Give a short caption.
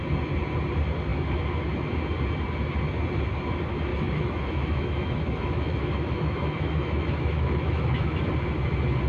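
Pakistan Railways diesel-electric locomotive under way, heard from the locomotive itself: a steady engine drone mixed with the running noise of the train on the rails.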